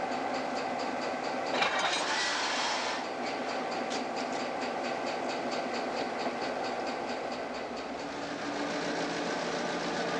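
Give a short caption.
EMD GP7 diesel locomotives running at low speed, a steady engine drone with a regular beat.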